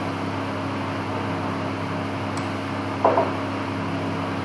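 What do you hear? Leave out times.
Steady low hum and hiss of background room noise.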